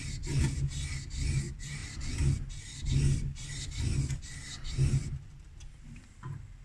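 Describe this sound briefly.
Back of a laminated Japanese steel blade being rubbed back and forth on a wet waterstone.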